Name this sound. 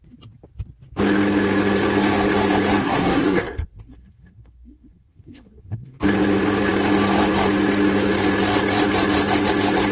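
wood lathe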